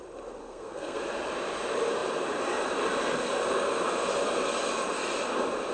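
High-pressure water jets of an underbody car-wash sprayer blasting the car's underside, heard from inside the cabin as a steady rushing hiss. The hiss swells about half a second in and eases near the end.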